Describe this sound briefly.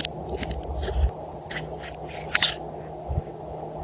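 Irregular sharp plastic clicks and taps as lip gloss tubes and their caps are handled and pulled open, with a few soft low knocks among them.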